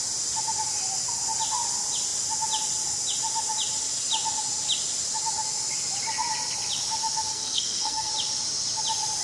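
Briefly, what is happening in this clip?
Outdoor insect chorus: a steady high-pitched buzz.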